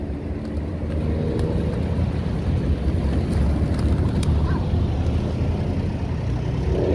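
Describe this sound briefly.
Motor vehicle traffic running nearby.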